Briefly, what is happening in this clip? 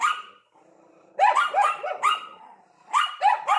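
Small dogs, a Yorkshire Terrier and a Lhasa Apso, barking in rapid volleys of sharp, high barks with short pauses between them, and a low growl between volleys now and then.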